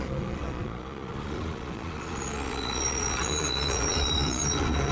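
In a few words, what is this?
garbage truck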